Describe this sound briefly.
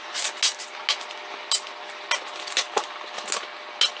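Brief rustle of packaging.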